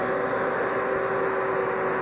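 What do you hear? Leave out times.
New Holland 5610S tractor's diesel engine running as it pulls an air-blast orchard sprayer, with the sprayer's fan blowing.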